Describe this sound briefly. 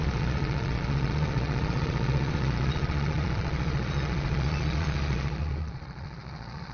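Go-kart engine heard from on board, running steadily at part throttle.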